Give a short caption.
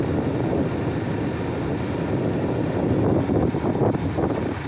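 Bajaj Pulsar motorcycle running along a road, heard from on the bike, with wind rushing over the microphone.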